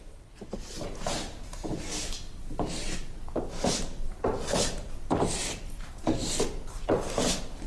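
Hand-sanding a wooden boat hull with a sanding block: steady back-and-forth rasping strokes, a little under two a second. A single sharp knock opens it.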